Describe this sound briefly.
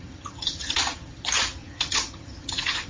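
Close-miked chewing and biting of hard-frozen chocolate-coated ice cream bars.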